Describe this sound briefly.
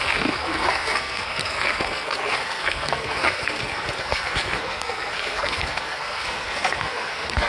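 Shallow creek running over a gravel bed in a steady babble, with scattered small clicks and splashes.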